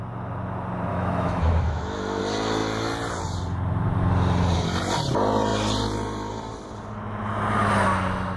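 Yamaha WR250R dual-sport motorcycle's single-cylinder four-stroke engine passing by several times. Its note swells as the bike approaches and drops in pitch as it goes past.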